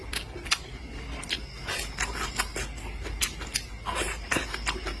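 Close-miked chewing of crisp cooked vegetables and greens: irregular crunches and wet mouth clicks, several a second.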